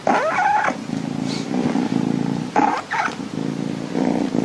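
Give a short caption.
Kitten meowing.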